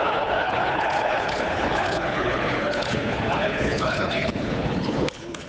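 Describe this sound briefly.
People's voices calling and shouting in a large, echoing gymnasium, mixed with repeated short thuds.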